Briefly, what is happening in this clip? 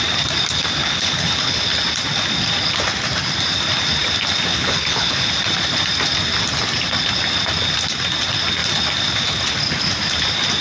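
Open wood bonfire crackling, with sharp irregular pops over a steady hiss. A steady high-pitched drone runs under it.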